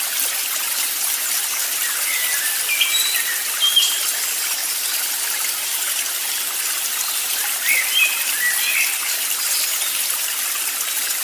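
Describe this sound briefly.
Steady trickle of running water like a small stream, with a few short bird chirps now and then.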